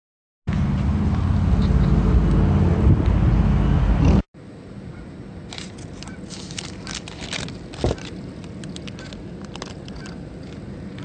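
A loud, low, pitched sound lasting about four seconds, of unclear source; then, after a sudden cut, a paper sandwich wrapper rustling and crinkling as a hand lifts it off a sub in a takeout box, with one sharp tap near the middle.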